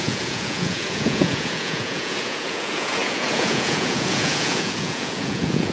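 Ocean surf washing and foaming over rocks below: a steady rushing wash that swells about three seconds in. Wind rumbles on the microphone now and then.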